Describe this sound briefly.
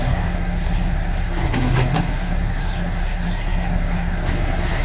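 Sany SY35U mini excavator's diesel engine running steadily while it is unloaded from a truck's flatbed.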